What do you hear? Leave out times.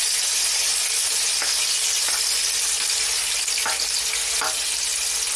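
Seasoned chicken pieces sizzling as they deep-fry in hot oil in a pot. The sizzle swells louder as more pieces are laid in, with scattered sharp pops and clicks.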